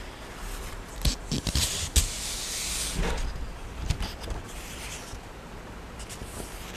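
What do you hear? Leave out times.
Paperback book pages being leafed through and handled close to a microphone: scattered soft paper rustles and swishes, with a few light clicks and taps.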